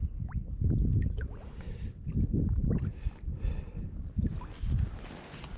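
Shallow water sloshing and splashing irregularly as a trout is held in it by hand and released.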